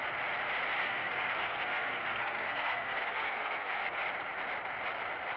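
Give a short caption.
Motorcycle running at a steady cruising speed, its engine sound mixed with road and wind noise, heard from a camera mounted on the bike. The sound is a steady, unbroken rush with a faint low hum underneath.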